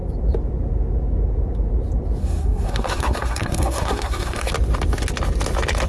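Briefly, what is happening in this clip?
Steady low rumble in a car cabin.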